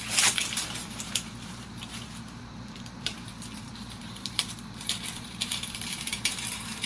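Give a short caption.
Hobby knife blade scratching and ticking as it cuts a wing part loose from a thin balsa sheet, with light crinkling as the sheet is handled. Faint.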